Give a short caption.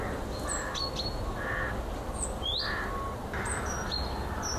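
Birds calling.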